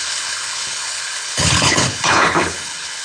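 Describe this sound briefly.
Cabbage and chicken curry sizzling in a non-stick pot on a gas hob.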